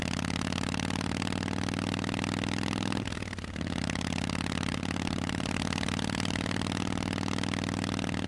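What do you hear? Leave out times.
Harley-Davidson Forty-Eight's 1200 cc V-twin through Vance & Hines exhausts, idling with a low pulsing beat.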